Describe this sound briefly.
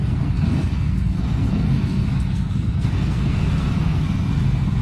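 ATV engine running steadily under load, stuck in deep mud, with its mud tyres spinning and churning mud and water.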